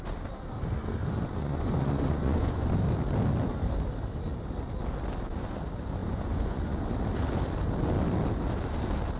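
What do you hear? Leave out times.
Wind rushing over the microphone of a moving Triumph Tiger 660 motorcycle.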